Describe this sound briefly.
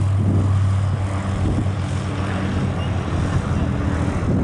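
De Havilland Canada DHC-6 Twin Otter's two PT6A turboprop engines at take-off power through the take-off roll and climb-out: a loud, steady propeller drone with a strong low hum.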